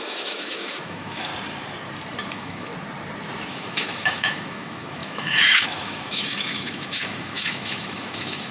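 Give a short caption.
Kitchen knife cutting through a kimchi-wrapped kimbap roll on a wooden cutting board, a soft rasping with a few sharp knocks of the blade. Later, a run of short sharp clicks and taps as the slices are lifted with the knife onto a plate.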